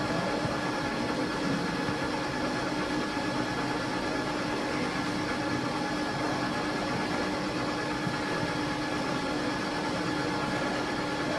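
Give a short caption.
Metal lathe running steadily with its chuck spinning a steel bar: an even machine hum with several steady tones from the spindle and gearbox, with no cutting heard.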